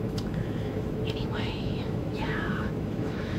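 A woman whispering or breathing a few soft, unvoiced words, about one to two and a half seconds in.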